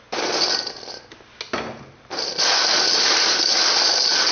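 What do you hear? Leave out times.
Dry mini pretzels and puffed corn snack pieces rattling and clattering against a large stainless steel bowl as they are poured and tossed by hand.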